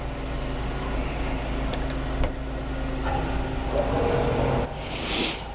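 Refuelling a motorcycle at a petrol pump. A clunk as the nozzle is lifted, then a steady low hum of the pump while petrol is dispensed into the tank. The hum stops about four and a half seconds in, followed by a brief hiss.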